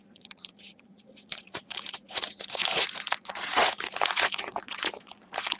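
Foil wrapper of a football card pack crinkling and crackling in the hands as the pack is worked open and the cards are pulled out. It starts with scattered crackles and is densest in the middle.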